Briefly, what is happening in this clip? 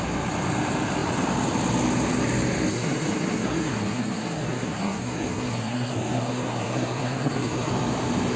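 Large diesel tour coaches driving past one after another, their engines running steadily.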